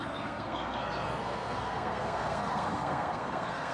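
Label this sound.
road traffic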